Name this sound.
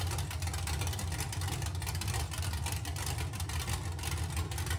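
car engine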